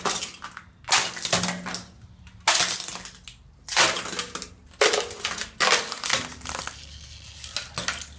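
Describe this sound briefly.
Thin sheet ice over shallow water being broken up: a long, irregular run of sharp cracks and crunches, with loose shards clinking.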